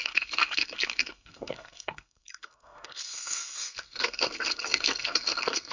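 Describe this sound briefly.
Close-miked chewing and slurping of Jjapaghetti black bean instant noodles.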